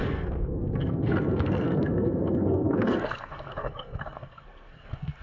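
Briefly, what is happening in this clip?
A plunge into deep water.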